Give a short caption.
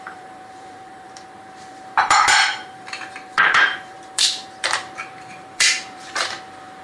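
Knocks and clinks of whole spices and a grinder jar being handled.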